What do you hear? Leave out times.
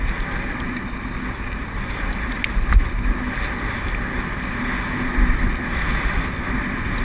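Mountain bike riding fast down a dirt and gravel trail: a steady rush of wind on the microphone and tyre noise, with the bike rattling and knocking over bumps.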